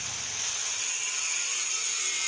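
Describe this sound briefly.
Angle grinder cutting steel angle bar.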